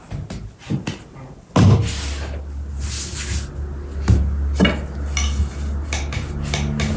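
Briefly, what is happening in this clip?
A long, thin wooden rolling pin rolling out dough on a floured wooden board: repeated short scraping and knocking strokes of wood on wood.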